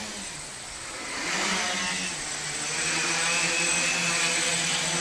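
Homebrew quadcopter's motors and propellers: a brief rise and fall in pitch near the start, then about one and a half seconds in they spin up and settle into a steady hum.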